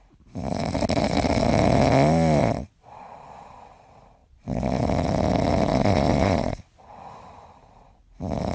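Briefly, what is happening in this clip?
A sleeping grey cat snoring.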